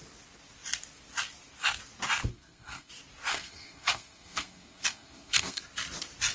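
Kinetic sand being poked with a small stick and pressed with fingers in a plastic tray: faint, short crunching ticks at irregular spacing, one or two a second, with a slightly louder one about two seconds in.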